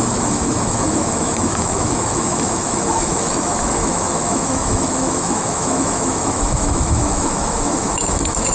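Crickets trilling steadily, a continuous high-pitched insect drone, with a few light clicks and taps in the last second.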